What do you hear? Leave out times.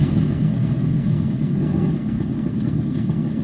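Steady low motor-vehicle engine rumble.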